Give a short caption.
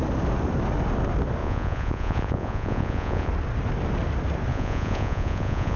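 Steady wind rumble on the camera microphone over the engine and road noise of a Yamaha FJR1300 inline-four motorcycle being ridden at speed.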